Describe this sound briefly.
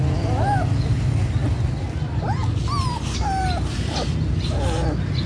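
Young puppies whimpering and whining, many short high calls that bend up and down in pitch, one after another, over a steady low rumble.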